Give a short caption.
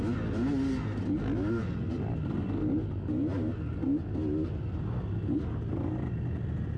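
KTM adventure motorcycle engine riding an off-road trail, its pitch repeatedly rising and falling as the throttle opens and closes.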